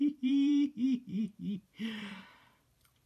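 A man laughing: a string of short laughs, one held a little longer, trailing off about two and a half seconds in.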